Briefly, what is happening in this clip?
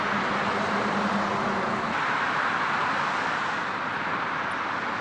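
Steady outdoor din of road traffic.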